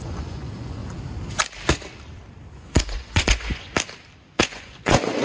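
Tric Trac frog firecracker (a folded jumping cracker) fizzing on its fuse for about two seconds, then going off in a string of about eight sharp bangs at uneven intervals over some three and a half seconds.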